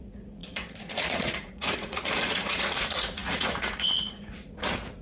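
Crinkling and rustling of a plastic spice packet, handled and shaken as ground black pepper is sprinkled into the raw turkey's cavity, with a brief high squeak about four seconds in.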